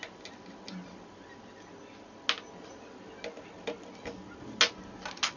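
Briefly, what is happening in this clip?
Cordless drill running at a steady high whine while boring holes into a wooden board. It runs in separate bursts.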